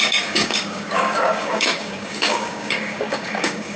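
Eating by hand from a stainless steel plate: fingers working food against the metal, with a scatter of short clicks and light clinks.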